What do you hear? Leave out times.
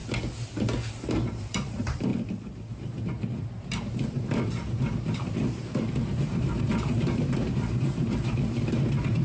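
Metal ladle knocking and scraping against a steel wok as noodles and cabbage are tossed and stir-fried, over the steady low rush of a commercial gas wok burner. The clatter comes in quick irregular strikes.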